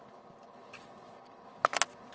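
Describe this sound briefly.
Pieces of cut glass mosaic tile being handled and set down on a backer board.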